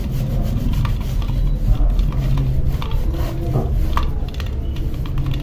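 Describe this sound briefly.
A lump of jaggery being grated on a flat metal hand grater, a continuous run of rasping, scraping strokes.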